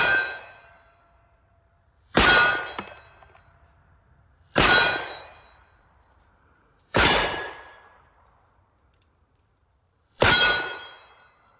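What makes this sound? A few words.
pistol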